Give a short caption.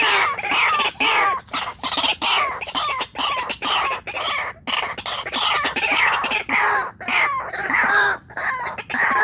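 White-breasted waterhen calling.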